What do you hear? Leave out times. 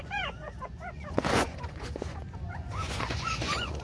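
Newborn puppies whimpering and squealing in rapid short, rising-and-falling cries as they are handled.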